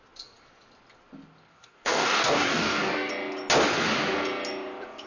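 Three pistol shots, two in quick succession about two seconds in and a third a little over a second later, each with a long echoing decay in an indoor shooting range, then a shorter, fainter crack near the end.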